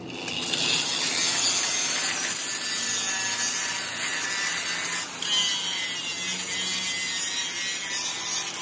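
Angle grinder with an abrasive disc grinding down weld beads on a steel truck axle beam. The grinding starts about half a second in and runs steadily, with one very brief break about halfway through.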